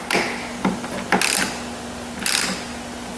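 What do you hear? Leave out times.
Scattered clicks, clacks and light knocks of objects being handled.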